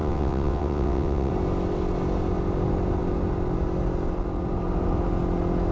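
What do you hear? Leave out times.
Yamaha R15's single-cylinder engine running at a steady cruising speed, its note holding one even pitch, with wind rumble on the bike-mounted microphone.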